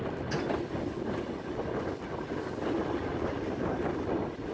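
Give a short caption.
Volk's Electric Railway car running along its track.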